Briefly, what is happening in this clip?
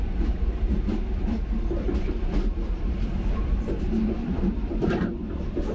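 Royal Railway passenger carriage rumbling and rattling as the train runs along the track, heard from the doorway between cars.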